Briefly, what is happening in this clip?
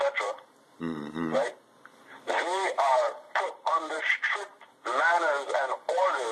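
Speech: a person talking at length in phrases with short pauses.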